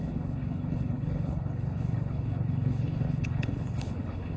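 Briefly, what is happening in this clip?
Plastic photo-album sleeves crackling as they are handled.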